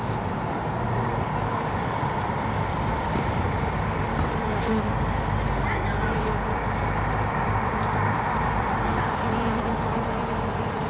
Rue de Cortenbach, Bruxelles, Belgique - Children and bees
Enfants et abeilles.